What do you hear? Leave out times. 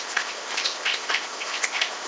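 A cat lapping water.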